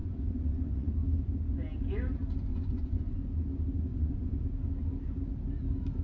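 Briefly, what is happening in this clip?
Steady low rumble of car engines idling in drag-racing pits.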